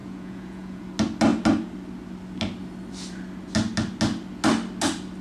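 An egg being knocked against the rim of a mixing bowl to crack it: about nine sharp taps in uneven clusters, three quick ones a little over a second in and a run of five near the end, over a steady low hum.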